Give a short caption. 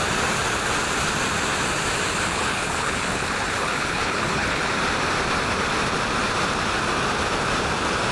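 Overflow water from a dam's spillway pouring down a rock slope into the river below: a loud, steady rush of white water.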